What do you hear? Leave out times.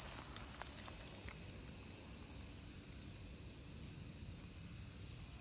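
A steady high-pitched chorus of insects, with a low, steady rumble of background noise beneath it.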